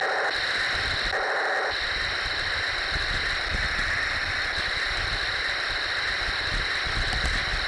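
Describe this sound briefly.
Taigen Tiger 1 metal RC tank driving: a steady high whine from its electric drive motors and gearboxes, with irregular low knocks and rattles from the running gear.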